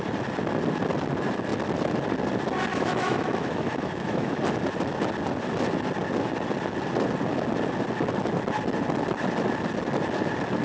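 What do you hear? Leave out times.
Train running noise, with wheels rumbling and clattering on the rails.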